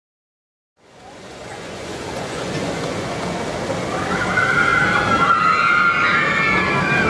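Outdoor theme-park ambience at a roller coaster, fading in about a second in: a steady rushing wash with overlapping voices, some high and drawn out, growing over the second half.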